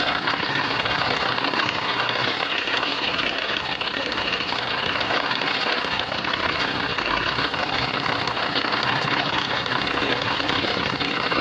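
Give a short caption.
The 2007 Mack CHN613 semi truck's 12.0-litre six-cylinder Mack diesel engine idling steadily.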